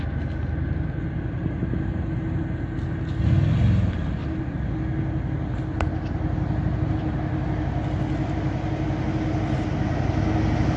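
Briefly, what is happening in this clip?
Vehicle engine idling with a steady low hum.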